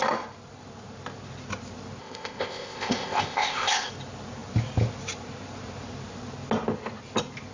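Kitchenware being handled: a handful of separate knocks and clinks of a pan and dishes being moved and set down, the loudest right at the start.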